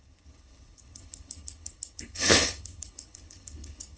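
A quiet pause with faint rustling, broken about halfway through by one short audible breath in, like a sniff.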